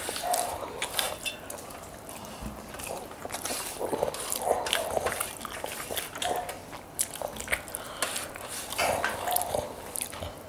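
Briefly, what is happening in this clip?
Two people eating rice and chicken curry with their hands: close chewing and biting, with irregular wet smacks and clicks, and fingers scraping rice across steel plates.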